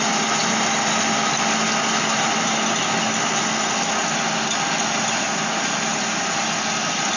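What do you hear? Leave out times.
Zetor Crystal 170 HD tractor's diesel engine running steadily as it pulls a row-crop cultivator, with scattered light clicks.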